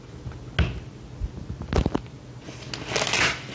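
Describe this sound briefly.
Handling noises from a Fluke 279 FC multimeter and its test leads.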